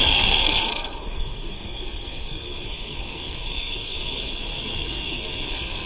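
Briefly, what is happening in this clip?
Regner live steam garden-railway train running, heard close up from on board: a steady hiss over a low rolling rumble.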